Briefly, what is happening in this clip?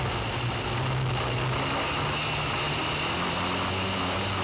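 Autocross car's engine heard from inside the cockpit while racing on a dirt track. The engine rises and falls in pitch again and again as the driver accelerates, lifts and changes gear, over a constant rush of noise.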